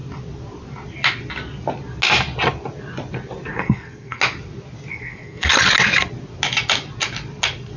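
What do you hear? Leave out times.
Handling noise from a handheld camera: scattered small clicks and taps.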